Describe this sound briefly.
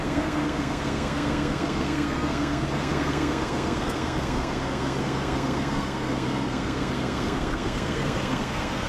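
Nissan Pathfinder R51 engine running steadily as the 4x4 crawls a rocky mountain track, over a low rumble.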